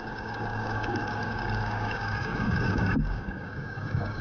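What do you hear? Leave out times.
A scuba diver breathing through a regulator, heard underwater.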